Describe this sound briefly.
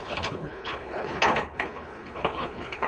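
Power supply cable bundles being pulled and worked loose inside a desktop PC case: repeated clicks and knocks of plastic connectors and cables against the case, with stretches of cable rubbing and scraping.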